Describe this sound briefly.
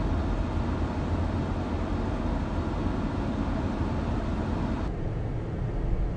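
Steady road and engine noise inside a moving car's cabin: a low rumble with tyre hiss on the highway.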